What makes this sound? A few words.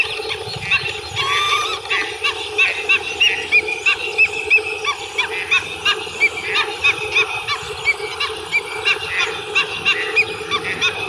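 birds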